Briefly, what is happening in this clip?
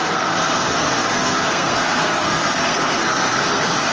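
Web-fed printing press running steadily, the drive and rollers making a continuous mechanical noise as the printed paper web feeds through.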